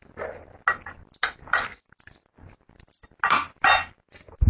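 A utensil clinking and scraping against a glass bowl while stirring a moist filling: several short sharp clinks, the two loudest about three and a half seconds in, then a dull low thump near the end.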